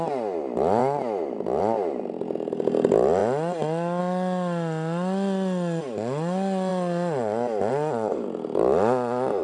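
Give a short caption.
Gas chainsaw cutting into the base of a rotten white fir trunk.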